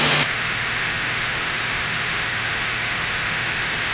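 Steady hiss of an aircraft radio and intercom audio feed between ATC transmissions, with a slightly louder burst in the first half second as a transmission ends.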